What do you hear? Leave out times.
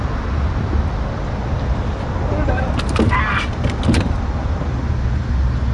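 A steady low rumble throughout.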